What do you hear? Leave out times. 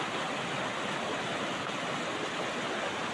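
Shallow, rocky mountain stream rushing over small rapids: a steady wash of running water.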